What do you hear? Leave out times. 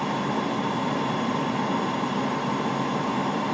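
Steady flight-deck noise on final approach: an even hiss of airflow and ventilation, with a few faint steady tones above it.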